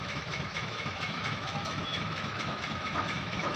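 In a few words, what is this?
engine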